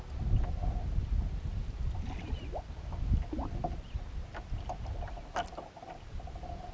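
Paddling a 16-foot Prospector canoe: water lapping and splashing at the hull with paddle strokes, a few sharp knocks, and wind rumbling on the microphone.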